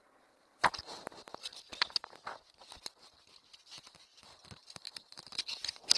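Handling noise right at the camera's microphone: an irregular run of rustles, scrapes and sharp clicks starting about half a second in, as fingers and fabric rub against the chest-mounted camera and its harness while it is taken off. The loudest clicks come about half a second in and again near the end.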